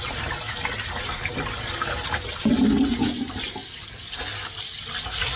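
Tap water running and splashing into a stainless steel dish basin as a dishcloth is rubbed and squeezed under the stream, a steady rush of water with small splashes.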